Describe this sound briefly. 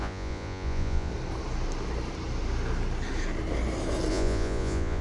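Ford Bronco engine running at low revs: a steady low rumble with a faint constant hum above it.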